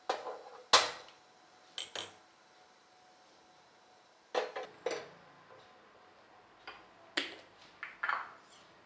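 Steel cooking pots and utensils clanking against a stainless steel gas stove: about ten separate sharp knocks and clinks, the loudest about a second in.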